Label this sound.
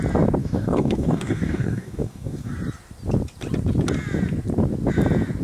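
crow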